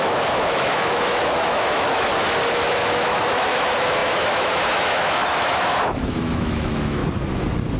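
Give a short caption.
Ducati 1198R superbike's L-twin engine heard from a camera mounted on the bike at speed.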